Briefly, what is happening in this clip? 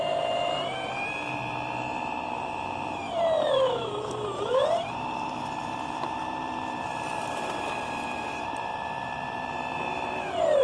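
Scratch-built 1/10 scale RC Volvo EC300D excavator's motor whining steadily, its pitch sagging and recovering several times as it comes under load while the arm digs, lifts and swings.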